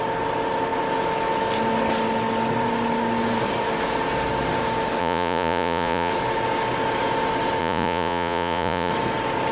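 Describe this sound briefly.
Star SR20R CNC Swiss-type lathe running a machining cycle: a steady machine whine over the hiss of coolant spray.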